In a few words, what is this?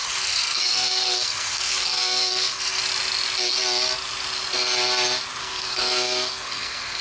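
angle grinder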